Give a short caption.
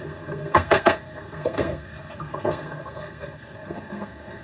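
Washing dishes by hand in a kitchen sink: water running from the tap.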